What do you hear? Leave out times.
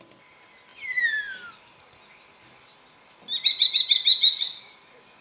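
Common starling singing.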